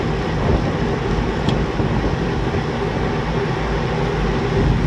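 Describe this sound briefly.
Wind rushing over the microphone of a bicycle-mounted camera riding in a racing peloton at speed, with steady tyre and road noise underneath.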